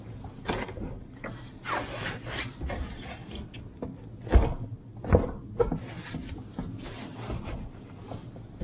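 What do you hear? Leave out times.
Hands handling the white plastic base and hoses of a Bosch dishwasher: irregular knocks, clicks and rubbing.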